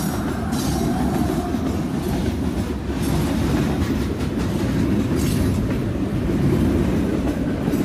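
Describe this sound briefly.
Long diesel freight train rolling past close by: a steady heavy rumble and clatter of loaded freight cars' wheels on the rails.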